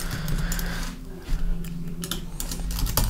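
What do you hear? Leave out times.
Typing on a computer keyboard: a quick, irregular run of key clicks as code is typed, over a faint steady low hum.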